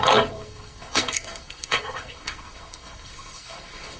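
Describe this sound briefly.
Small metal handling sounds from a screwdriver, a plastic magnetizer/demagnetizer block and loose steel screws on a wooden table: scattered light clicks and taps.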